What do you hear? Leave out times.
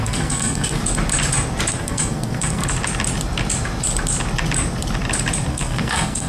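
Light, irregular clicking of a computer keyboard and mouse, many quick clicks in close succession.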